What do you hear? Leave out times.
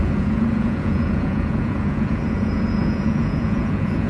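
Cabin noise of a Volvo B9SALF articulated low-floor bus under way: its Volvo D9B six-cylinder diesel running through a Voith Diwa automatic gearbox, with road noise and interior rattles.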